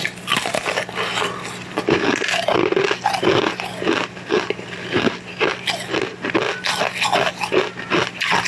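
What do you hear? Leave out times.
Close-up crunching and chewing as bites are taken from a brittle, translucent purple molded candy figure: dense, irregular cracking crunches that carry on throughout.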